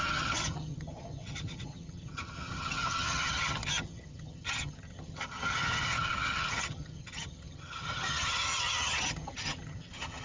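Electric motor and gearbox of a WPL C24 RC truck whining in repeated bursts as the throttle is worked on and off, pulling a load of cassava stems over wet dirt.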